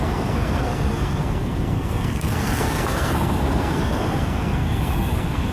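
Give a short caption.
Wind buffeting the phone's microphone as a steady, uneven low rumble, with the soft wash of small waves at the shoreline underneath.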